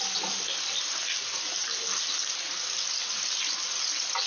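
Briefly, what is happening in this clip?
Sliced duck sizzling in a frying pan as a steady hiss, with scattered short clicks and taps over it.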